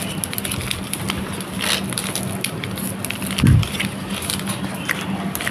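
Light rustling and crinkling of a black plastic bag wrapped around an air-layered branch as it is handled among the leaves, with one dull thump a little past halfway.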